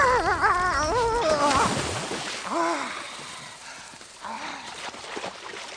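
An animal's wavering, wailing cry that breaks off about two seconds in, then one short falling call, with quieter scattered sounds fading away after it.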